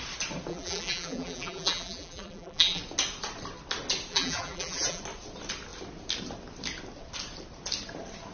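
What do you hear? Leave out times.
Close-up eating sounds: children chewing and smacking their lips on juicy, syrup-dipped pineapple pieces and fries.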